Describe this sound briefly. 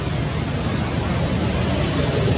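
A steady engine drone, with a low rumble, that grows slowly louder.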